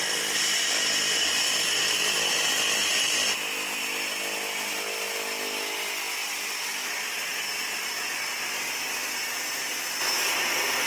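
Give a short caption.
Cessna 208B Grand Caravan's PT6A turboprop engine running on the ground, a steady high turbine whine over propeller noise. The level and tone change abruptly several times.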